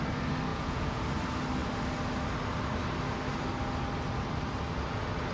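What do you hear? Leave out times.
Steady engine and machinery drone of a John Deere S680 combine harvesting soybeans and a John Deere 8310R tractor pulling a grain cart alongside, with a few faint steady tones over it. The drone eases slightly as the machines move away.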